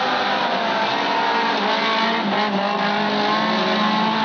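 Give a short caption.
Several dirt-track stock cars racing on the track, their engines running loud and steady together, with pitches that drift up and down as the cars go by.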